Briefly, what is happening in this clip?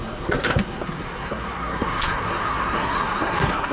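Eggs and fried rice sizzling in oil on a flat-top steel griddle, a steady frying hiss.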